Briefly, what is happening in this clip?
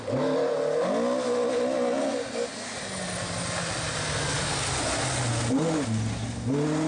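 Rally cars, Mk2 Ford Escorts among them, driven flat out on a loose gravel forest stage. Their engines rev hard and drop back again and again through gear changes and lifts for corners. Three separate runs are heard.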